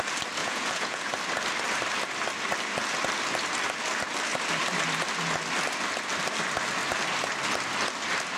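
Theatre audience applauding a finished ballet variation: dense clapping that dies away near the end.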